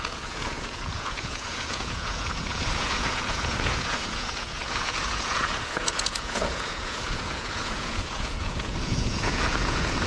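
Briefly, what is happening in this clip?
Mountain bike riding a dirt trail: steady tyre and drivetrain rattle over rough ground, with wind buffeting the microphone.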